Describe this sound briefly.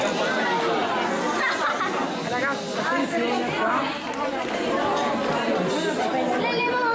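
Many children's voices chattering over one another in a large, echoing hall.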